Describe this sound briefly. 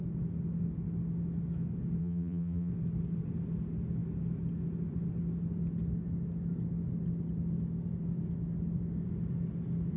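Airbus A330-300 jet engines (General Electric CF6-80E1) heard from inside the cabin during the climb after take-off: a loud, steady drone with a constant low hum over a deep rumble.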